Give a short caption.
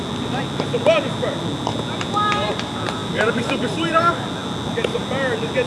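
Indistinct voices of softball players and onlookers calling and chatting, over a steady high-pitched whine.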